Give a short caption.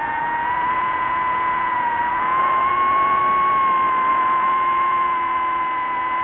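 DJI FPV drone's motors and propellers whining steadily in flight.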